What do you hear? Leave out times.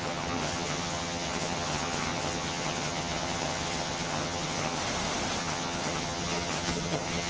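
Steady, unbroken rush of falling water, as at a waterfall.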